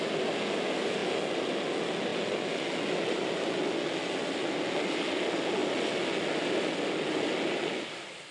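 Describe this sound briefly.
GE J79 turbojet running loud and steady at high power.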